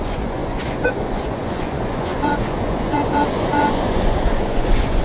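Minelab Equinox 800 metal detector sounding several short, buzzy beeps on one pitch about halfway through as the coil passes over a buried target, over the steady hiss of surf and wind.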